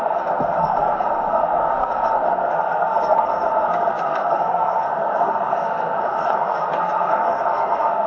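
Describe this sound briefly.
Steady muffled rush of river current picked up underwater through the camera housing, with a few faint ticks.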